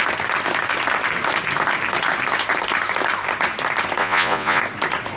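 Audience applauding, a dense patter of clapping that thins out to a few scattered claps near the end.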